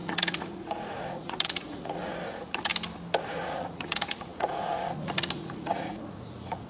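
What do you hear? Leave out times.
Ratchet wrench clicking stroke after stroke in quick runs as it screws down the oil filter housing cap on the engine.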